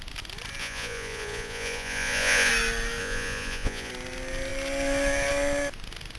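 Inline-four sport motorcycle engine revving in the distance, its pitch climbing to a peak about two and a half seconds in. It rises again until the sound cuts off abruptly about five and a half seconds in.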